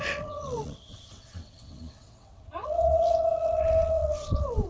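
Arctic wolf howling. The end of one howl falls away in the first second, then a second long howl rises quickly, holds one steady pitch for about two seconds and falls at the end.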